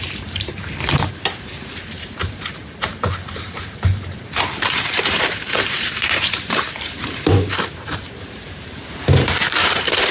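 Tea bags being unwrapped by hand: paper sachets crinkling and tearing in scattered small rustles and clicks, with a louder stretch of tearing rustle about nine and a half seconds in.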